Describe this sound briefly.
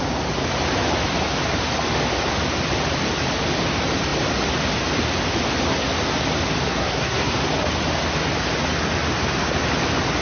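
Waterfall crashing onto rocks: a steady, unbroken rush of falling water.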